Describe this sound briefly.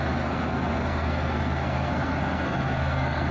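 Caterpillar 140H motor grader's diesel engine running steadily under load as it grades gravel.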